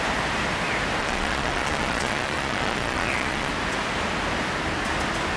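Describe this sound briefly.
Steady, even outdoor hiss with no distinct events, only a few faint ticks.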